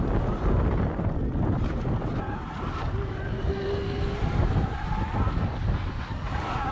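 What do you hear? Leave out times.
Wind buffeting the camera microphone, with tyre and trail noise from an electric dirtbike riding along a rough dirt and gravel track.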